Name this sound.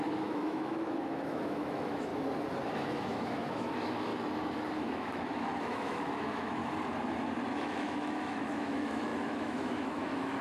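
race truck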